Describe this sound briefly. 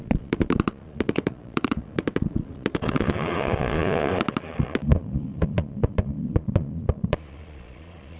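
Automatic small-arms fire: rapid bursts of shots and scattered single shots, broken up by several stretches of steady rushing noise.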